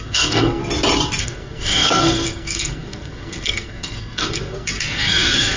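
Hand-held metal vegetable peeler scraping strips of skin off a large ripe cucumber in repeated short strokes, with a metallic clink with a brief ring about two seconds in and a longer scrape near the end.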